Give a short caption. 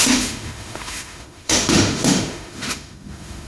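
A sharp click.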